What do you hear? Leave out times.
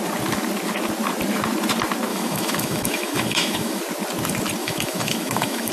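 Two kittens eating cat food from a plate: faint, irregular chewing clicks and smacks, a few of them sharper, against a low room hum.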